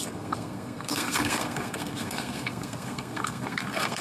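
A stainless steel pot of mussels boiling on an electric hot plate, with scattered light clicks and clinks of shells and metal against the pot over a steady low hum. The clicks bunch up about a second in and again near the end.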